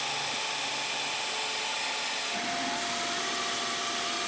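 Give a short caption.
A bandsaw runs steadily while cutting the outline of a pinned pair of resin knife handle scales.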